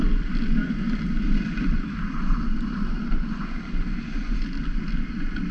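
Steady rushing hiss of a dog sled gliding over snow, with wind buffeting the microphone.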